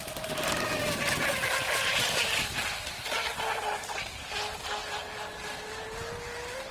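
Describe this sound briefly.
Radio-controlled scale model Riva speedboat's motor running at speed.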